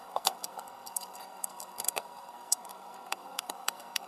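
Knife cutting a block of canned SPAM on a paper plate: irregular sharp clicks and taps of the blade and the tin against the plate and counter, over a steady faint high hum.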